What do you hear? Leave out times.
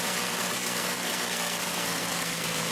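Toro CCR 2450 snowblower's small two-stroke engine running steadily and smoking heavily.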